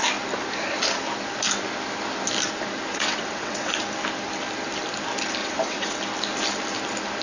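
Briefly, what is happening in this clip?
Close-up eating sounds of rice and fried fish eaten by hand.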